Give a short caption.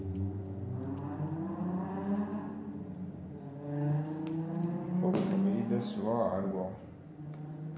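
Metal parts of an antique arithmometer's carriage clicking and clacking as a screw is worked loose and the carriage freed.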